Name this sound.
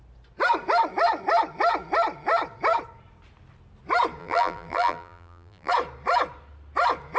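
dog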